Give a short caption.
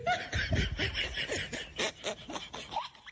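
A person laughing in short bursts over a rapid, continuous crackle of clicks.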